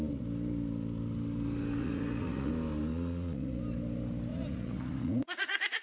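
Kawasaki sportbike engine revved and held at high rpm through the exhaust, with a brief dip and climb in pitch about two and a half seconds in; it cuts off suddenly near the end, giving way to laughter.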